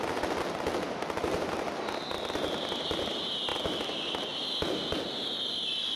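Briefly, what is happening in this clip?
Professional firework display going off continuously: a dense barrage of bangs and crackling.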